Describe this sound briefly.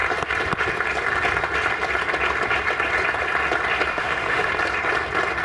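An audience applauding: many people clapping together in a steady round of applause.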